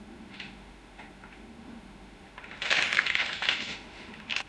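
Plastic snack wrapper crinkling loudly for about a second past the middle, with a few faint rustles before it and a couple of short sharp crackles near the end.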